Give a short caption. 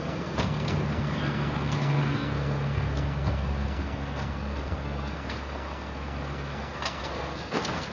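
Diesel engine of a CCC automated side-loader garbage truck revving up and holding to drive the hydraulic arm and packer as it empties a recycling cart, with knocks and clatter of the plastic cart and arm.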